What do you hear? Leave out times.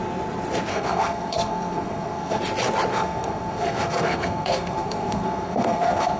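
Serrated knife sawing back and forth through a grilled pork chop, with irregular rasping strokes and light taps of the blade on a plastic chopping board as each thin slice is cut through.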